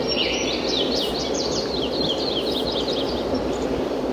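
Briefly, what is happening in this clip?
Birdsong over a steady outdoor background hiss.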